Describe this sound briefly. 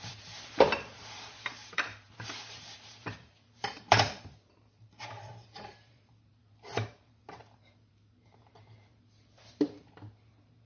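Kitchen knife chopping tomato and green chili pepper on a wooden cutting board: irregular sharp knocks of the blade on the board.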